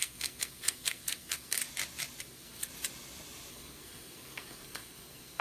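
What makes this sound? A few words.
pepper grinder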